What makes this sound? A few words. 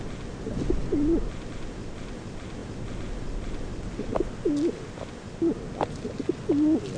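train, pigeon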